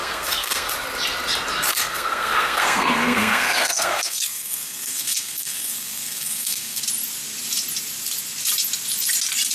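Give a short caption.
Fibreglass cloth being handled and cut with scissors: repeated snips and clicks, with the cloth rustling as it is unrolled and laid over the timber.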